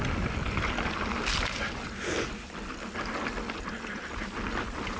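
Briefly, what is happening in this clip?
Mountain bike tyres rolling fast over a dry, gravelly dirt trail, with the bike rattling over bumps and wind rushing across the camera microphone.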